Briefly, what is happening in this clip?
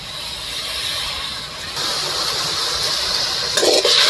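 Turmeric-and-salt water heating in an aluminium kadai, a hiss that slowly grows louder.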